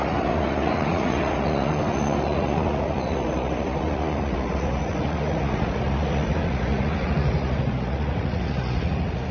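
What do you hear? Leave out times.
Military helicopters flying overhead, their rotor blades beating rapidly and steadily.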